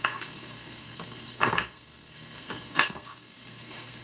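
Chicken pieces sizzling steadily as they brown in a pot on the stove, with several sharp taps and scrapes of a fork mixing chopped vegetables on a wooden cutting board.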